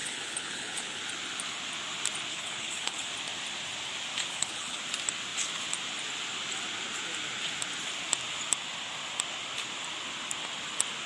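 Steady rushing of a waterfall's falling water, with scattered short clicks.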